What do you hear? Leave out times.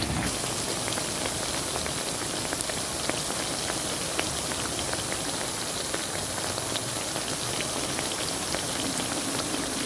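Potato smileys deep-frying in hot oil.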